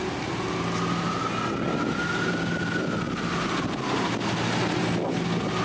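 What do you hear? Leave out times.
City street traffic noise with an emergency-vehicle siren wailing through it.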